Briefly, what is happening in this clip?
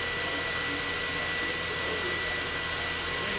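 Steady industrial machinery noise: a constant hiss and hum with a thin, high, unchanging whine running through it.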